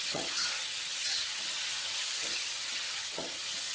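Food sizzling steadily as it stir-fries in a hot wok, with a few sharp clinks of the spatula against the pan.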